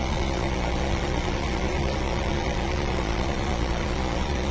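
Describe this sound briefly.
Truck crane's diesel engine running steadily at a constant speed while hoisting an overturned vehicle out of a canal.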